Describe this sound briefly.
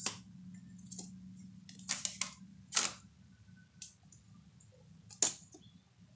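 Scattered, irregular sharp clicks and knocks.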